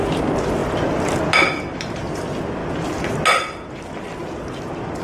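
Metal spoon stirring a thick vegetable batter in a glass bowl, a soft steady scraping, with the spoon ringing against the glass twice, about two seconds apart.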